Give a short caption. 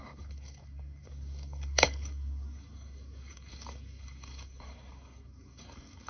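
Hands handling a coated-canvas wallet: small rustles, scrapes and clicks.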